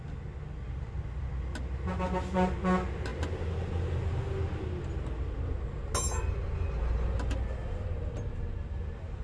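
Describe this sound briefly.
Scattered metallic clicks and clinks of a seatbelt's floor anchor bolt, buckle hardware and hand tools being handled while the belt is fitted to a minivan's rear floor, over a steady low rumble.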